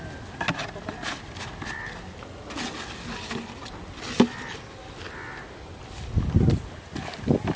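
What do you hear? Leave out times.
Clicks and rustles of a plastic bottle and cloth bag being handled over a plastic bucket.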